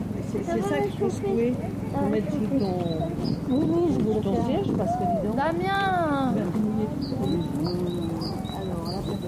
People at the beach of a small lake in Luberon.
Motte d'Aigues (La), France